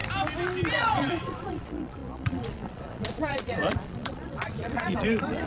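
Voices of spectators and players calling and shouting across an outdoor soccer field, with a few short, sharp knocks in the middle of the stretch.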